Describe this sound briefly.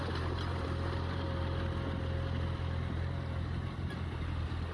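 John Deere tractor's diesel engine running steadily under load while pulling a rear rotary tiller through dry soil.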